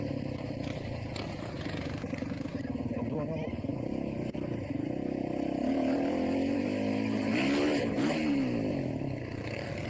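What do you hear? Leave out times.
Freestyle motocross dirt bike engine revving as the bike runs across the arena and up to a jump ramp, the engine note wavering up and down.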